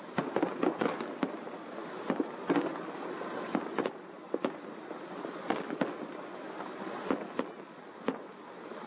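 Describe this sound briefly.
Distant aerial fireworks display: a dense, irregular run of sharp bangs and crackles.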